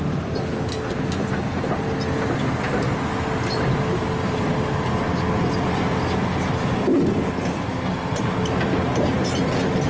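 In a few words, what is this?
excavator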